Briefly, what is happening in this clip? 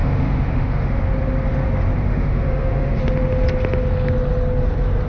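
MAZ-103.486 city bus under way, heard from inside the passenger cabin: a steady low rumble of engine and road noise with a steady whine running through it.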